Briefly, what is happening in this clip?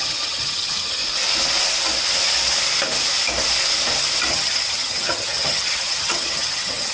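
Onions and minced mutton sizzling steadily in hot oil in a pressure cooker pot.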